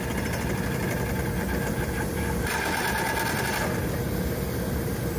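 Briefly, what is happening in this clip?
2-inch scale Durham and North Yorkshire steam traction engine running and driving under steam, with a rapid, even beat that grows louder in stretches.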